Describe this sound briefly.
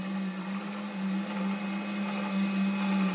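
Pressure washer running with a steady motor hum while its water jet hisses against the inside of a top-load washing machine's tub.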